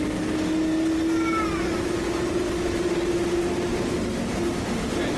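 Bombardier Innovia APM 256 rubber-tyred automated train running along its guideway: steady running noise with an electric whine that fades out about four seconds in.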